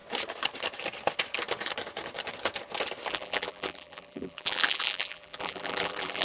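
Plastic mailing bag crinkling and rustling as hands pull it open, with a louder stretch of crinkling about four seconds in.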